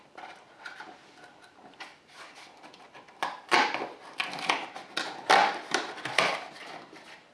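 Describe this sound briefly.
Hands opening a cardboard beer advent calendar: irregular crackling, tearing and rustling of the cardboard door, with small knocks as a bottle is worked out of its compartment.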